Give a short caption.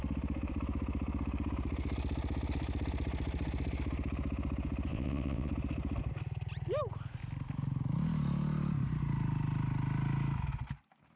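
Yamaha YZ250F dirt bike's four-stroke single-cylinder engine running under load as it is ridden, its pitch rising and falling with the throttle.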